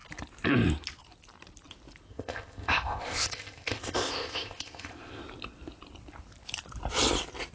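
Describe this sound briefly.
Close-up mouth sounds of a person eating rice and beef foot by hand: wet chewing, lip smacks and crunching, in irregular short clicks throughout.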